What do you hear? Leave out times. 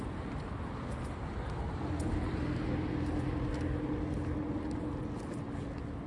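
City street traffic noise.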